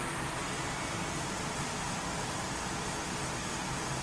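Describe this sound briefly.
Sonofresco 1 kg fluid-bed coffee roaster running mid-roast.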